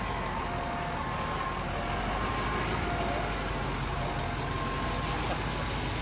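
Heavy-duty dually pickup truck engine running steadily as the truck rolls slowly past, towing an enclosed trailer.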